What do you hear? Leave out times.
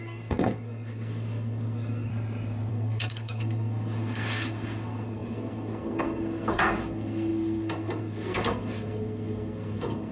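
Hand tools and steel parts clinking and knocking irregularly as the parking brake linkage under an old pickup is worked on, with a few louder knocks, over a steady low hum.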